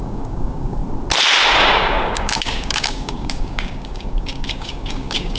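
A single gunshot about a second in, its report echoing and fading slowly through the woods, fired at a raccoon treed in a pine. A run of short sharp crackles and clicks follows.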